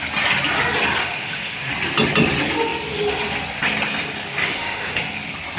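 Steady hiss of a gas burner heating a steel pot of water, with small rattles and one sharp metal clink about two seconds in.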